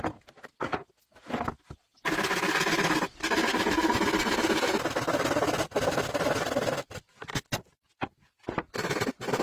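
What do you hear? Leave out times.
Rooster crowing, mixed with the rasp of a hand saw cutting through a wooden plank.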